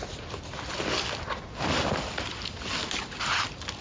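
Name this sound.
footsteps on leaves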